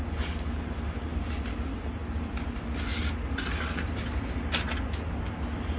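Hands pressing and smoothing loose potting mix of sawdust, compost and a little soil in a plastic pot: soft crackly rustling and scratching, densest about three to four seconds in, over a steady low hum.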